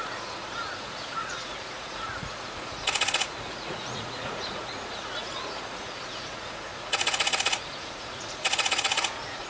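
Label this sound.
birds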